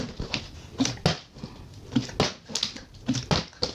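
Plastic water bottle handled and flipped onto a laminate floor: a run of short, sharp plastic knocks and clicks, about three a second and unevenly spaced.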